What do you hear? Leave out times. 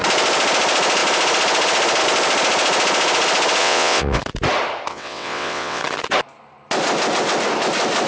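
AR-15 rifle firing fully automatic in long, rapid strings of shots, with brief breaks between the strings, in an indoor firing range.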